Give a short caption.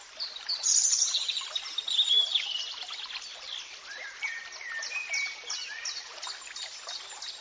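Birds chirping and singing in short repeated phrases over a steady hiss of running water.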